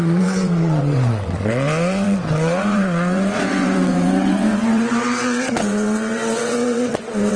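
Rally car engine revving hard up and down through gear changes, its pitch dropping low about one and a half seconds in, then pulling away with a steady, slowly climbing note. The sound breaks off abruptly three times in the second half.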